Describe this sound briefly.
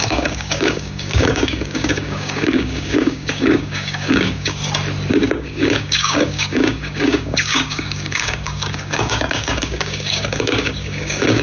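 Frost-covered ice being bitten and chewed close to the microphone.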